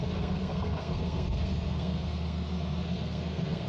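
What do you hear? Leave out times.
Tata Hitachi Zaxis crawler excavator's diesel engine running steadily while the machine digs and swings, with a few sharp knocks over it.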